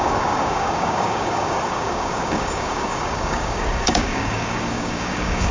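A sharp double click about three and a half seconds in as the toggle switch on a 50A PWM trolling-motor controller box is flipped, over a faint steady hum.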